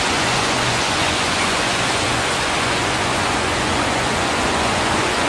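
A steady, even rushing noise that does not change, with a faint low hum underneath.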